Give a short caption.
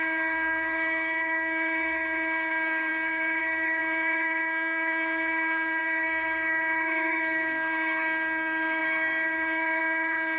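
Electric motor and propeller of a Dynam Hawk Sky RC plane running at a steady high whine.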